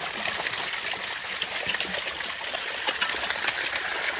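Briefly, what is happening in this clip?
Continuous dense splashing and spattering of a mass of live fish thrashing in a seine net drawn tight in shallow water, with hands scooping fish into a clay pot.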